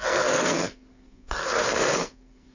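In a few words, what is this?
book cover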